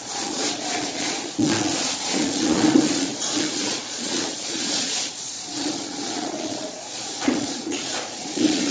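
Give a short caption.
A whiteboard being wiped clean with an eraser: faint, uneven rubbing strokes across the board.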